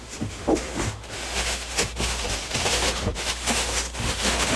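Cardboard packaging and the plastic bag around a split air conditioner's indoor unit rustling and crinkling as the unit is unpacked, with scattered knocks from handling the box.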